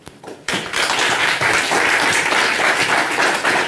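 Audience applauding, starting suddenly under a second in and going on steadily.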